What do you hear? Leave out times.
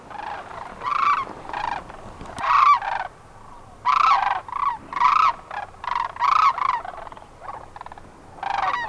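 Large birds calling over and over.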